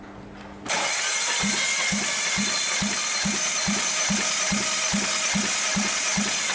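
A 1.6-litre 16-valve Citroën/Peugeot engine is cranked over for a compression test on its third cylinder. About half a second in, a loud steady whir starts, with a regular pulse about twice a second as the cylinder comes up on compression. Near the end it winds down with a falling whine.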